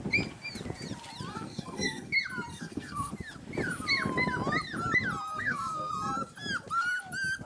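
Five-week-old heeler puppies whimpering and whining: a string of short, high, wavering whines that come thicker and faster from about halfway through.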